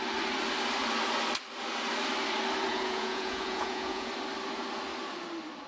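Cooling fan of an AHP Alpha-TIG 200X welder running with a steady whirring hum. There is a sharp click about one and a half seconds in, with a brief dip before the fan comes back up. Near the end the fan winds down, its hum falling in pitch.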